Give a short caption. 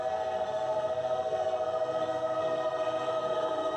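CSX diesel freight locomotive horn sounding for a grade crossing.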